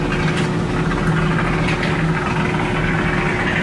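Can of expanding spray foam hissing and sputtering as foam is squirted into gaps, with a few sharp clicks early on and the hiss growing louder near the end.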